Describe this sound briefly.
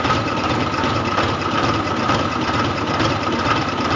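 Small electric motors and gear trains of home-made toy tractors running steadily, a constant high whine with fine rapid ticking.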